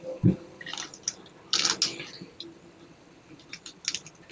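Thin clear plastic toy bag crinkling and clicking as fingers handle and pull it open, in short scattered bursts, with a soft thump about half a second in.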